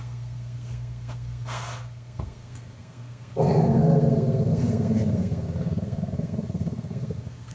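Sleeping yellow Labrador retriever growling in her sleep while dreaming: a sudden low, drawn-out growl about three seconds in that lasts about four seconds and fades away, after a couple of faint breathy puffs.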